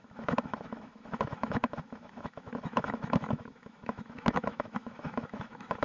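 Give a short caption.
Mountain bike riding down a dirt and root trail.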